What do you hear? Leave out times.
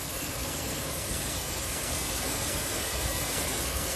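Severe thunderstorm wind gusts with driving rain: a loud, steady rush, with wind buffeting the microphone in low rumbles.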